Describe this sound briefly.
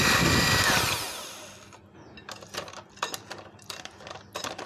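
Electric hand mixer running with a steady high whine as its beaters whip eggs, sugar and oil.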